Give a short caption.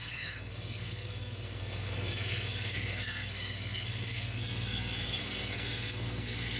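Running chiller-plant machinery: a steady low machine hum under a loud rushing hiss. The hiss jumps up and down in level several times.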